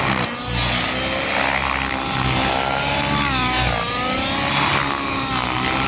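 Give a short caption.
Radio-controlled model helicopter flying aerobatics, its motor and rotor whine rising and falling in pitch again and again as the head speed and load change through the manoeuvres.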